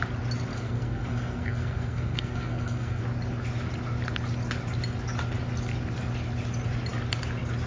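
Bengal cats crunching dry kibble from ceramic bowls: scattered small, sharp clicks and crunches at irregular moments, over a steady low hum.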